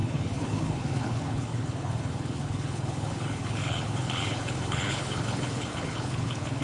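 A small engine running steadily at low revs through floodwater, with a constant low hum and the wash of water around it. From about three and a half seconds in, a run of short, rapid high clicks sounds over it.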